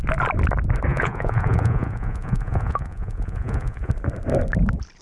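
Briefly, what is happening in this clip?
Muffled rumbling and sloshing of stream water heard through an action camera held underwater, with many scattered clicks and knocks.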